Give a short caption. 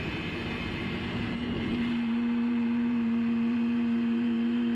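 Automatic wood lathe turning a wooden chair leg: the spindle and cutter head run with a steady hum over the noise of the cut.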